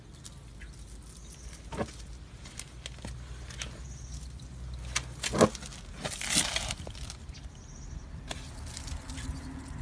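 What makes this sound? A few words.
handling noise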